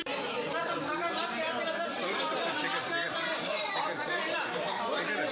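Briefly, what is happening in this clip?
A crowd of children and adults talking over one another, with children crying and wailing among the voices.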